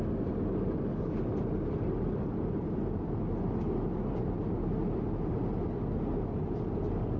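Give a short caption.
Steady cabin noise of a jet airliner in flight: a constant low rush of engine and airflow.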